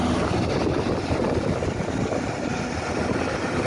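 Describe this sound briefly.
Doosan Daewoo wheeled excavator's diesel engine running steadily under load as the machine digs, with a few knocks of the bucket striking earth and brick rubble.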